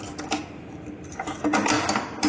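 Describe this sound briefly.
A steel barrel bolt on a wooden door being slid shut and padlocked.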